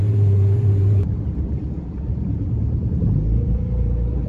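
Small boat's motor running steadily under way, with a low steady hum. About a second in, the sound cuts to a lower, rougher rumble, and a fainter steady tone comes in later.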